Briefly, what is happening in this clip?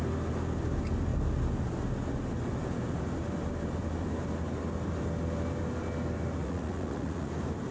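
Light helicopter in flight.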